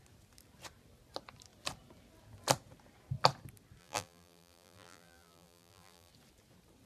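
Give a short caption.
Slime being squeezed and kneaded by hand, giving irregular wet pops and clicks.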